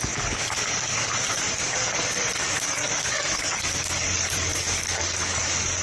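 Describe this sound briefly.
White glutinous-rice balls frying in hot oil in a pan: a faint, steady sizzle with many scattered small crackles and pops.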